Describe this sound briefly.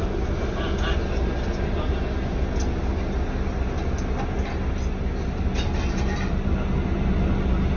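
A vehicle engine running with a steady low drone, heard from inside a bus cabin.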